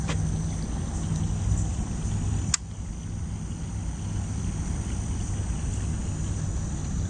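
Insects singing in a steady high pitch, with one sharp click about two and a half seconds in.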